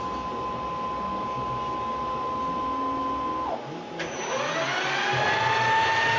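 CNC-converted PM-727M milling machine: a steady high whine that cuts off a little past halfway, then the spindle motor spinning up with a rising whine that levels off near the end.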